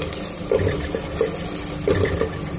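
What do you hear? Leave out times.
Chopped garlic and ginger sizzling in hot oil in a pan while being stirred, with frequent light clicks and scrapes of the stirring utensil against the pan. The garlic is being sautéed until it browns.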